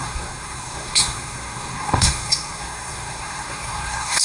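Scissors snipping a thin strip of paper: about four faint, sharp clicks, the loudest near the end.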